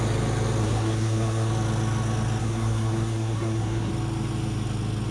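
Gravely 52-inch residential zero-turn mower running steadily while mowing tall grass, a constant engine hum that grows slightly fainter in the second half as the mower moves away.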